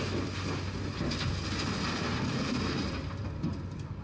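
Heavy diesel engine running at a steady low note, with a rattling clatter and a couple of sharp knocks, one about a second in and one near the end.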